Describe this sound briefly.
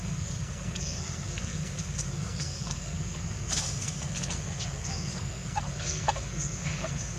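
Outdoor ambience: a steady high-pitched buzz with many short, high chirps scattered through it, over a low steady rumble.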